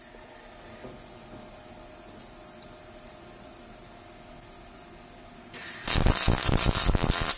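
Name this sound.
welder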